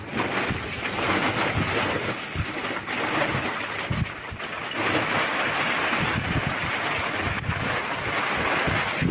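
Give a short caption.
Rain and wind: a steady hiss of rain.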